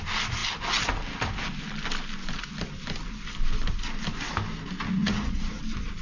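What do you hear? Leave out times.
Cleaning cloth rubbing across glazed mosaic tiles, a window sill and wet window glass in repeated wiping and scrubbing strokes.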